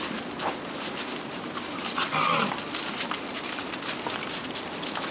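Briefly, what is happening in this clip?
German Shepherd puppies playing.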